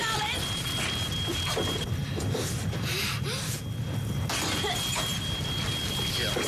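Crackling of a burning building over a steady low rumble, with a steady high-pitched alarm tone that drops out for a couple of seconds midway. Short, broken vocal sounds from a trapped girl in the smoke.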